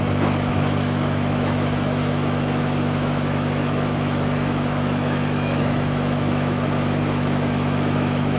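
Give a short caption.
Steady low hum of an electric motor, several fixed pitches held together, with a faint even hiss over it.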